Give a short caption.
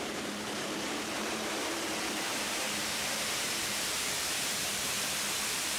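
Multi-engine competition pulling tractor running flat out under full load as it drags the weight sled down the track, a loud, steady engine noise.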